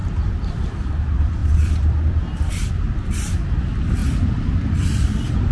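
City road traffic: a steady low rumble of passing vehicles, with a few short hisses scattered through it.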